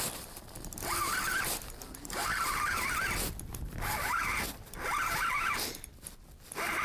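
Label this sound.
fishing reel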